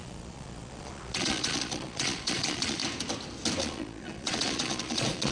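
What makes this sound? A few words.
typewriter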